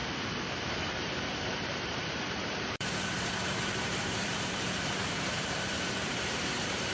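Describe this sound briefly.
Rubber-milling machinery in a rubber processing factory running steadily: the even mechanical din of the crushers and crepe-rolling mills working wet raw rubber.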